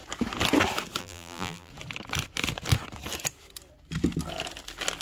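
Plastic packaging bag crinkling and rustling in irregular bursts with a few sharp clicks, as it is handled and scraped at with a utility knife whose blade is too dull to cut through it.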